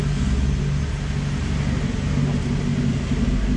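Straight-piped Ford GT's supercharged V8 idling with a deep, steady rumble inside an underground parking garage.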